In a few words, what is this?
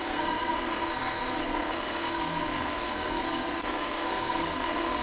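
computer mouse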